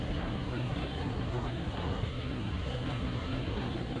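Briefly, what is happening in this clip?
Motorcycle engine running at a steady cruising speed, its even drone heard from on the bike with wind rushing past the microphone.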